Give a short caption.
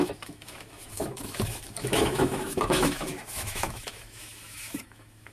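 Clear plastic bag crinkling, with cardboard box packaging rustling and scraping, as a toy is worked out of its box by hand.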